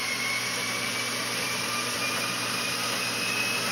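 Motorised treadmill running steadily: the drive motor's whine and the belt's hum, with small die-cast toy cars' wheels turning on the moving belt. A high whine slowly rises a little in pitch.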